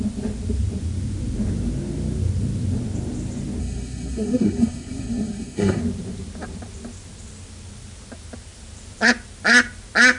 Honey has become extremely broody and we have had to pop some fake eggs into the duck house to encourage her to lay in there rather than in her secret nests all over the garden from which it is much harder to retrieve the actual, edible eggs. So there are fake eggs in the duck house, and then she and Pretzel usually lay 2 in there overnight. Come morning, Honey can be found clucking over the "clutch" very protectively, so I decided to record her inside the duck house. I have left in the bit of handling noise as when I approached to put my recorder gently in the corner, she made an amazing warning noise - very huffy and puffy - which I have never heard before. If I cut out the handling noise, the intrusion on her space and subsequent protective warning sound would be lost, and I think they are brilliant little sonic insights into duck behaviour.